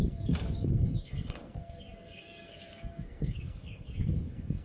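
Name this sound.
rooster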